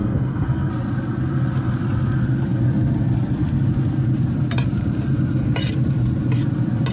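Metal tongs stirring and dunking wings in a pot of thick sauce, clicking sharply against the pot about half a dozen times, mostly in the second half. Under it runs a steady low rumble with a hum.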